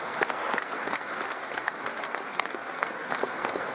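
A large audience applauding: dense, steady clapping that echoes in a cathedral and dies away near the end.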